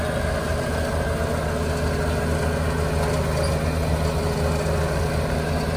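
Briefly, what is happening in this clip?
Ford bucket truck's engine idling steadily.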